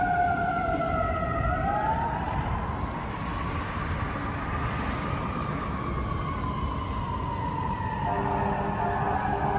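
Emergency vehicle siren wailing: the pitch slides down, sweeps up about one and a half seconds in, then falls slowly. Street traffic rumbles underneath.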